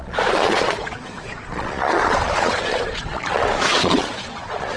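Legs splashing through shallow, muddy water while wading, in three surges about a second and a half apart.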